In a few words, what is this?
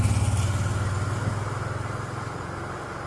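motor vehicle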